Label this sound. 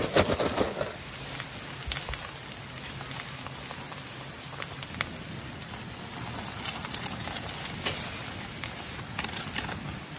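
frying pan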